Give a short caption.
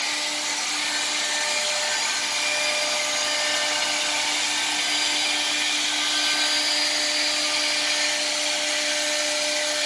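Three-head CNC woodworking router (M1325K3) machining a laminated wood panel: a steady spindle whine over the rush of the dust extraction.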